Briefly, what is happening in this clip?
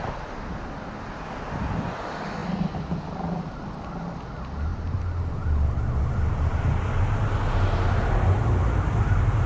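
Car driving on a city street.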